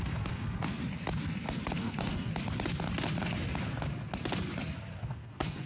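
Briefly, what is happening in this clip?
Aerial fireworks shells bursting in a rapid, overlapping barrage.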